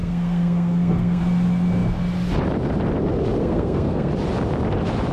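Small boat's outboard motor running with a steady hum; about two seconds in, loud wind on the microphone and rushing water take over and cover it.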